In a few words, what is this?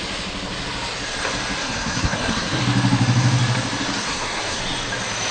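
vehicle engine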